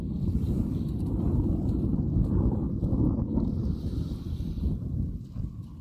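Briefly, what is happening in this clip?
Wind buffeting the microphone.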